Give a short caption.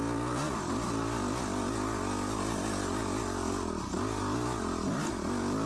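Yamaha WR250F's 250 cc four-stroke single-cylinder engine, heard on board while riding a dirt trail. The engine pitch rises and falls as the throttle is opened and closed.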